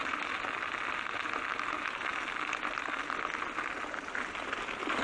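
A bicycle rolling along a leaf-strewn asphalt path, giving a steady, dense, irregular clicking and rattling from the bike and the gear mounted on its handlebars. The tyres run over wet fallen leaves.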